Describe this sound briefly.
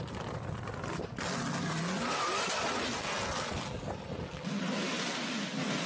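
The LS3 V8 of a carbon-bodied Nissan Silvia running and accelerating, heard from a car following it. The sound changes abruptly several times.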